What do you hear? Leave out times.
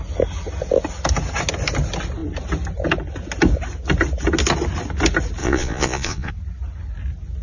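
Plastic clicks, knocks and rattles of a hand working wiring plugs loose from a car's body control module under the dashboard.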